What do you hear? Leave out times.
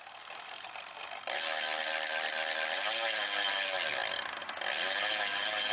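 Freehub of a Xentis Mark 1 four-spoke carbon rear wheel buzzing as the wheel spins freely.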